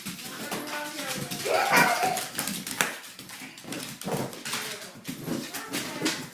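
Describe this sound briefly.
A pug chasing a balloon across a hardwood floor: a run of short knocks and scuffles from its paws and the balloon being bumped, with the dog's own vocal sounds now and then.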